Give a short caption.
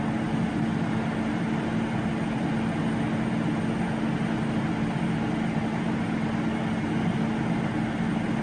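Crane truck's diesel engine running steadily at raised revs to drive the Hiab knuckle-boom crane's hydraulics: a constant, unchanging drone with one strong steady hum.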